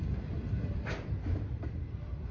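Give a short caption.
Freight train's container flat wagons rolling past close by: a steady low rumble of steel wheels on rail.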